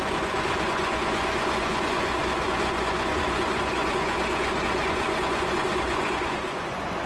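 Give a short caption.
Engine of a yellow railway maintenance vehicle idling steadily.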